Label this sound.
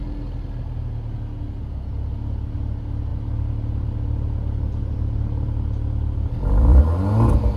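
car exhaust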